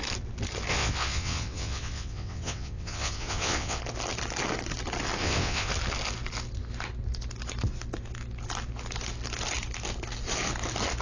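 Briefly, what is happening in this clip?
Foil trading-card pack wrappers crinkling and tearing as packs are ripped open and the cards handled, in many quick crackles.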